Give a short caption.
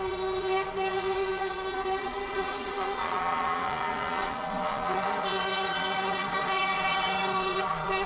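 Several truck air horns blaring together in long, overlapping held blasts at different pitches, sounded continuously by a passing convoy of lorries in salute.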